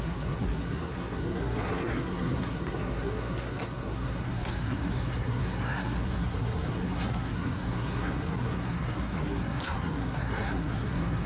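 Hydraulic slide-out system of a fifth-wheel camper running: a steady low pump hum as four slide-outs extend together, with a few sharp clanks from the window blinds, the loudest about three and a half seconds in and about nine and a half seconds in.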